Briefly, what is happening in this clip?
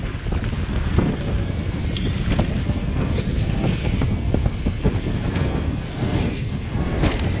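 Wind buffeting a GoPro's microphone as a mountain bike rolls fast down a dirt singletrack, with tyre rumble and scattered clicks and rattles from the bike.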